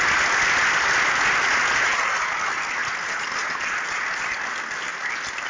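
Audience applauding, loud at first and slowly dying down from about one and a half seconds in.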